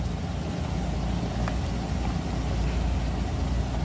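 A steady low hum of a running motor, with a light click right at the start.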